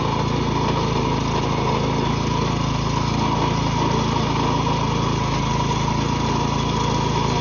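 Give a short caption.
The small gas engine of a Harbor Freight towable backhoe running steadily, driving the hydraulics as the bucket digs.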